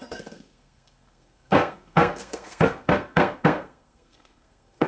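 A spoon knocking repeatedly against a peanut butter jar and a glass mixing bowl while the last peanut butter is dug and scraped out: a sharp click at the start, about seven quick knocks from just under two seconds in, then another fast run of knocks near the end.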